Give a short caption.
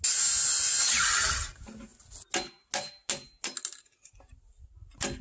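Hand chisel being struck and driven into a softwood timber joint: a string of sharp, irregular knocks, some with a brief metallic ring.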